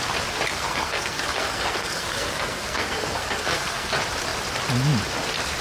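Steady rain falling, an even hiss with scattered sharp drips. About five seconds in there is a brief low vocal sound from a man.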